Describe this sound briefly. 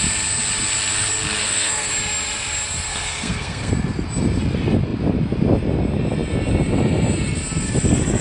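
Electric RC helicopter (CopterX 450 class) in flight: its motor and rotors make a steady high whine that grows louder while it hovers close, mid-way.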